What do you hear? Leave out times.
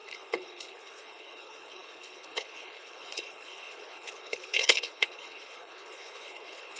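A blue jay at a wooden feeder tray of peanuts and sunflower seeds, its landing and pecking making sharp, scattered taps and knocks on the board and shells.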